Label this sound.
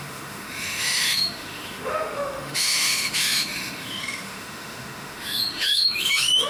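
lorikeet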